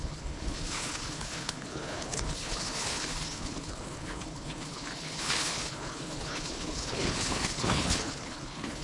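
Rumbling wind noise on the microphone with rustling and scraping of leaves, twigs and bark as a person climbs down a tree trunk. The rustling is louder about five and a half seconds in and again about eight seconds in.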